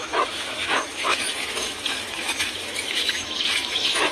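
A dog whining faintly, a few short whines spread through the moment.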